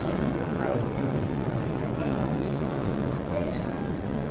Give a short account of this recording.
At the arrival zone of the fair. The sound of people talking, suitcases on rollers, announcements and the fair radio in the morning time. soundmap d - social ambiences and topographic field recordings